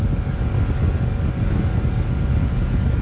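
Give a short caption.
Honda four-stroke outboard motor running at speed as the boat planes, its steady engine hum mixed with rushing water and wind on the microphone.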